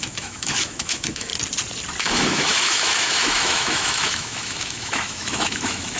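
A husky plunges off a wooden dock into the lake with a loud splash about two seconds in, followed by a couple of seconds of splashing that fades as it swims. Before the jump there is a run of light clicks and taps.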